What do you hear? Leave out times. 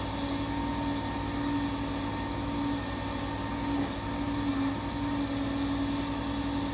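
Heavy truck engine running steadily while a grapple truck handles bridge timbers.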